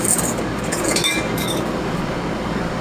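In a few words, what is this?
MIG welder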